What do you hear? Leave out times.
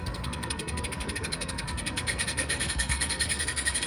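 Roundhouse 16mm-scale live-steam model locomotive running, its rapid, even exhaust beats and steam hiss growing louder as it draws near.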